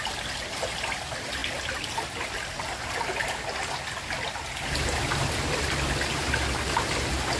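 Small, slow-flowing stream trickling among rocks: a steady faint water hiss with small drips and splashes. A low steady hum comes in about halfway through.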